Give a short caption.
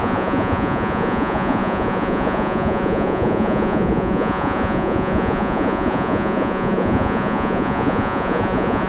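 Onboard sound of a ParkZone F4U Corsair RC plane in flight: its electric motor and propeller buzzing steadily under a loud rush of wind.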